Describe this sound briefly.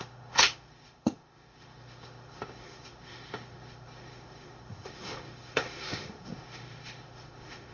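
Irregular metallic clicks and taps of a spanner working the bar nuts and handling the clutch cover of a Husqvarna chainsaw as the cover is removed, over a steady low hum.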